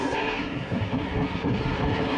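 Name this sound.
steam whistle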